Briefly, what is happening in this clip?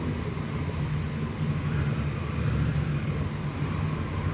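Motorcycle engine running at a steady pitch, heard from the bike while riding.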